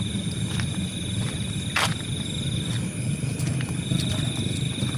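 Night insects chirring in a steady high trill that drops out just before three seconds in and comes back about a second later, over a low rumble. A single sharp click about two seconds in.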